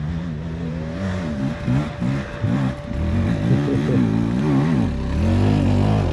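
Enduro dirt bike revving up and down again and again as it climbs the trail toward the listener, getting louder from about three seconds in, over a steady idling motorcycle engine close by.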